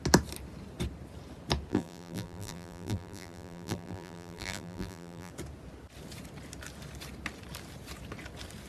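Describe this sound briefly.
Crunchy foam-bead slime pressed and squeezed by fingers: irregular sharp crunchy pops.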